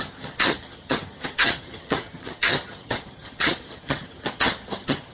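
Bare feet landing on foam training mats in quick, even hops, about two a second.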